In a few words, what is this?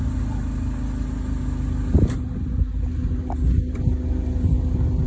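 boat engine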